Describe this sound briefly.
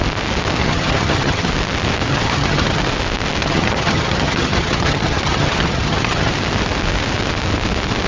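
Steady hiss with a faint low hum and scattered faint clicks and crackles: the noise floor of a silent film transfer, with no recorded sound.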